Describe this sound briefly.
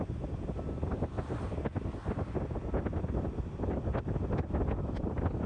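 Wind buffeting the microphone of a phone filming from a moving car, a dense rushing, fluttering noise over the car's road noise.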